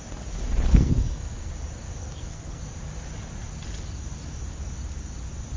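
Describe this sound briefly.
Outdoor wind rumble on the microphone.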